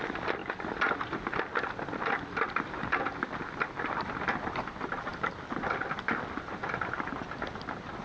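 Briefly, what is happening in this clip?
Footsteps and the wheels of a hand cart loaded with a metal water can crunching over snow: a dense, irregular run of crackling clicks.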